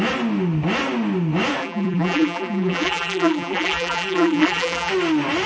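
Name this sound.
motorcycle engine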